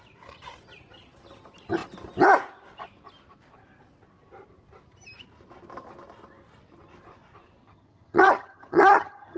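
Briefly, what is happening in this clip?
Great Dane and Rottweiler barking in separate bursts.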